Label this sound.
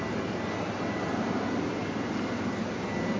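machinery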